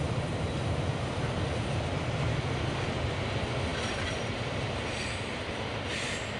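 Stadler FLIRT III electric multiple unit passing, a steady rumble of its wheels on the rails, with a few brief high squeals from the wheels on the rail between about three and a half and six seconds in.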